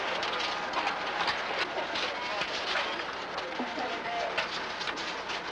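Busy office background: a murmur of distant voices with steady clicking and clatter, over the hiss of an old film soundtrack.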